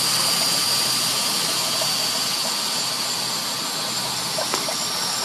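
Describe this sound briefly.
Steady, high-pitched chorus of insects, continuous throughout.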